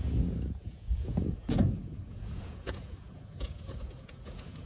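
Fleece blanket rustling as it is shaken out and spread over bedding, with a few soft bumps and knocks, the loudest about one and a half seconds in.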